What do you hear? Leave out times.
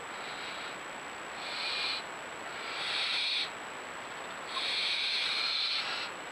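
Barn owls calling from the nest box.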